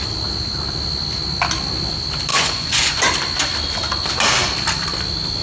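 Badminton rackets hitting a shuttlecock in a rally: about four sharp pops a second or so apart, the loudest about four seconds in, over a steady high whine and low hum.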